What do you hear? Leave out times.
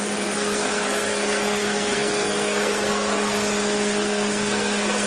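Large wind-making fans running steadily: a constant hum with a rush of air.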